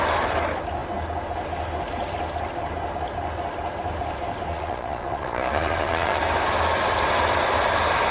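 Remote-control 8x8 military dump truck running while its tipper bed lifts: a steady mechanical sound that turns quieter and thinner from about half a second in until about five and a half seconds in, then comes back fuller.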